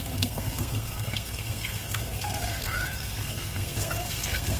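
Kitchen tap running a thin, steady stream into a stainless steel sink, splashing over chicken innards held under it by hand.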